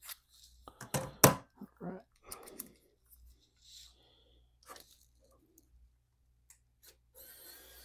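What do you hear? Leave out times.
Scattered clicks and plastic handling noises as a 3D printer's print head is worked on by hand.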